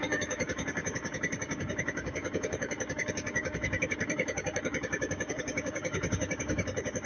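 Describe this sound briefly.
Steady running noise of a motor vehicle on the move, engine and road noise together.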